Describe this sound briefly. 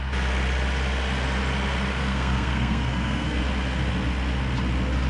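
A vehicle engine running steadily with a deep, even hum.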